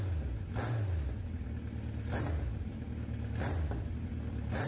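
Kawasaki Z900RS 948 cc inline-four running through a Delkevic aftermarket exhaust, idling and revved with four short throttle blips, each dropping back to idle.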